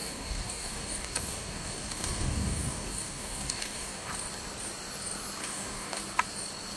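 Night insect chorus: a steady high trill with a higher pulsing call repeating a few times a second. Over it are low rustling of footsteps through vegetation and a single sharp click about six seconds in.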